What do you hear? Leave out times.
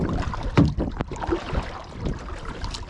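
Water splashing and sloshing around a kayak, with a few sharp knocks.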